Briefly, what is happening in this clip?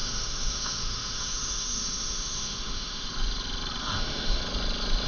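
Bajaj Pulsar RS200's single-cylinder engine running as the motorcycle rides along a rough dirt and gravel track, with wind noise on the microphone.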